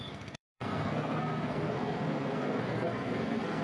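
Indistinct voices over a steady background din. A brief dead-silent gap about half a second in, then voices again.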